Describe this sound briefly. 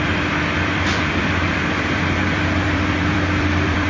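Truck-mounted crane's diesel engine running steadily under load as it lowers a cut section of trunk.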